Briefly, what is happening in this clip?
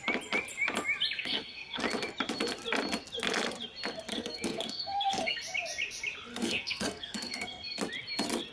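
Small birds chirping and twittering.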